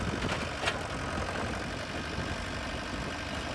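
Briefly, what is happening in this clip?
IHI mini excavator's diesel engine running steadily under working load, with frequent sharp clanks and knocks from the bucket and steel tracks as it scrapes and piles soil.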